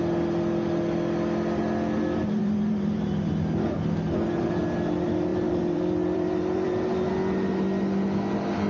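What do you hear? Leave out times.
Ford Anglia 1200 race car's four-cylinder engine running hard at racing speed.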